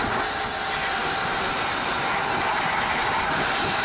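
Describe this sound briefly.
Pressure washer's high-pressure water jet hissing steadily as it sprays against a tractor's steel footplate and bodywork.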